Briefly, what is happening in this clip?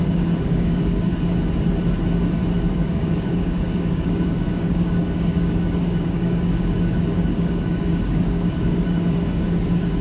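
Steady cabin noise inside a jet airliner descending toward landing: the wing-mounted turbofan engines and rushing air make a constant drone, with a strong low hum and a few faint steady whining tones above it.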